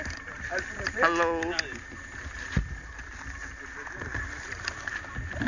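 People's voices outdoors, one of them a drawn-out call about a second in, over a low rumble of wind on the microphone.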